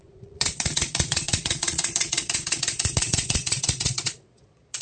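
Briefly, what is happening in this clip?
Clockwork mechanism of a 1950s Köhler tin wind-up Easter bunny clicking rapidly and evenly as the toy hops across a wooden tabletop.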